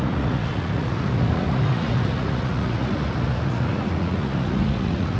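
Steady low hum and rumble of background traffic noise, with no distinct events.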